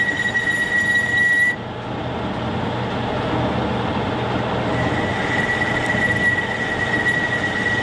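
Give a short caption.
Metal lathe running as it turns down a valve stem between centres. A steady high-pitched squeal from the cut comes and goes in three long spells over the lathe's running sound.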